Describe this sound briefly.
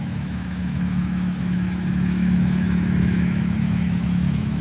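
A motor engine running at some distance.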